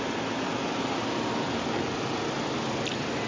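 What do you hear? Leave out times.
Steady road traffic noise with a low engine hum underneath.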